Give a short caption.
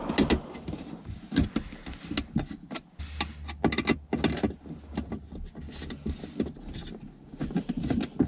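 Small brass threaded inserts and screws being handled and worked into a plastic armrest base with a small screwdriver: scattered clicks and knocks of metal on hard plastic, with rubbing and small clinks.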